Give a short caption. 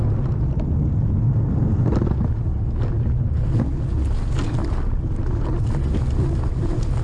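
Motorcycle engine running steadily at trail-riding pace, a constant low drone with no pauses, with some wind on the microphone.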